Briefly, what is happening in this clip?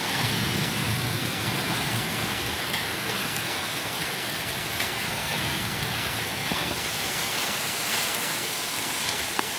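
Strong gusty wind thrashing coconut palm fronds: a steady rushing hiss.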